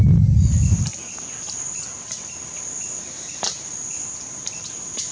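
A low rumbling noise cuts off about half a second in. Then a steady high-pitched insect trill carries on, with faint short notes repeating about twice a second and an occasional tick.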